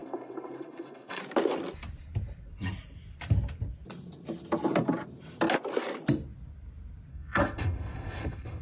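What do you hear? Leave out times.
Scattered knocks and clicks of hands working on fittings under a sink.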